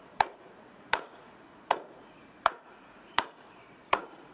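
Rubber mallet striking northern white cedar tenons, driving them down into their mortises in the log table. Seven sharp, evenly spaced strikes, about one every three-quarters of a second.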